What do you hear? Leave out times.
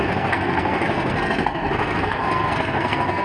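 Big Thunder Mountain Railroad mine-train roller coaster running along its track with a continuous rumble and clatter.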